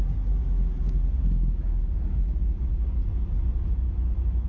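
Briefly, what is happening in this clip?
Semi-truck engine and road noise heard from inside the cab while driving: a steady low rumble.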